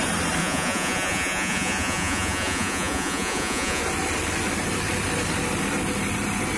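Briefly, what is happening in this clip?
Tractor-driven STAR Tokri model thresher running steadily under load while threshing pigeon peas, its drum and the tractor engine making a loud, dense mechanical din.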